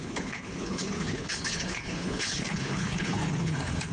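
Hard raw mangoes knocking into a steel bowl as they are picked out by hand, a string of short sharp clacks, over a steady engine hum from an idling vehicle.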